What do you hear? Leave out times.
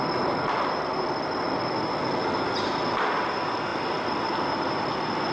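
Semi-automatic roll film laminator with sheet separator running.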